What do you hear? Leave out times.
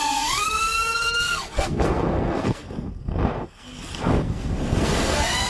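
Small FPV quadcopter's brushless motors whining from its onboard camera.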